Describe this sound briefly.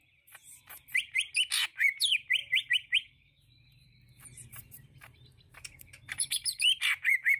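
Male greater green leafbird (cucak ijo) singing.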